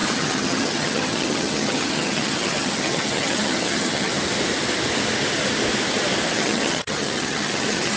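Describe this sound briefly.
Steady rush of a small waterfall cascading over rocks.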